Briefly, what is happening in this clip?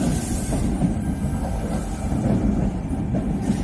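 Sydney Trains electric double-deck suburban trains moving along a station platform: a steady rumble of wheels on rail with repeated clicks and brief high-pitched wheel squeals.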